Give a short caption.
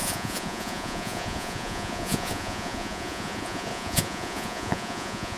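Kitchen knife working a gizzard shad on a cutting board: scraping along the fish.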